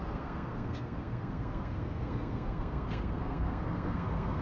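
Outdoor street ambience: a steady low rumble of distant traffic and air, with a few faint ticks, growing slightly louder toward the end.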